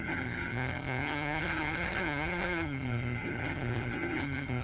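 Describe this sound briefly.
Motocross dirt bike engine revving hard, its pitch climbing and dropping again and again as the rider opens and closes the throttle and shifts, heard close up from a handlebar mount.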